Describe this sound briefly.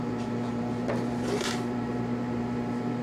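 A steady low electrical hum with a few short clicks and rustles.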